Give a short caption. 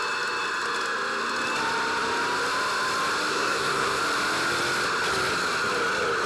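Stadium Super Truck racing flat out, heard from inside the cab. The engine and drivetrain make a steady, loud whine over road and wind noise, and the pitch rises and falls now and then with the throttle.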